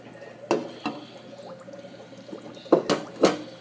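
Water dripping and splashing in a goldfish tank: several sharp drips, two about a second in and three close together near the end, over a faint steady hum.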